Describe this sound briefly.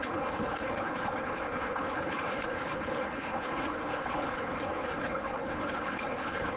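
A steady buzzing hum.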